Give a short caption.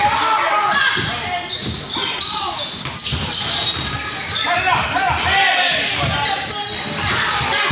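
Basketball game sounds echoing in a large gym: the ball bouncing on the court, sneakers squeaking, and players and spectators calling out.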